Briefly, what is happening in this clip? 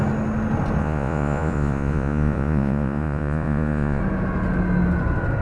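Detroit Diesel Series 50 8.5-litre diesel engine of a New Flyer D40LF transit bus running, heard close to the engine.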